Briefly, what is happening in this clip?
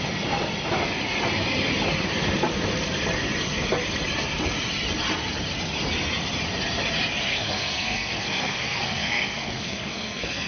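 Steam train passing along the platform: a loud steam hiss as the locomotive goes by.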